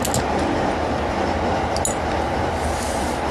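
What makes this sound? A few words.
fishing reel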